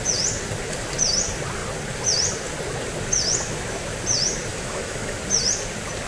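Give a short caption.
Outdoor ambience.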